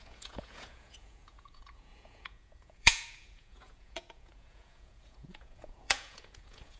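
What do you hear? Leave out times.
Snap-together manifold modeling blocks being handled, twisted and clicked together: scattered light clicks and handling noise.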